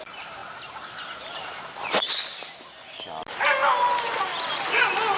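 A golf club strikes the ball once, a single sharp crack about one and a half seconds in. Later there are wavering, pitch-gliding animal calls over a steady high insect drone.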